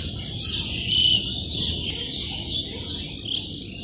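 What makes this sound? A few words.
birdsong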